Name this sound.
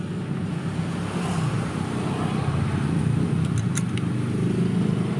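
vehicle engine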